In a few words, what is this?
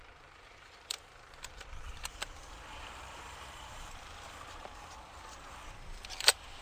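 tractor engine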